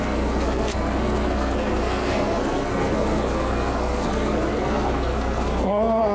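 Fishing boat's engine running steadily, with a constant low hum under a wash of water and wind noise. A man's voice sounds briefly near the end.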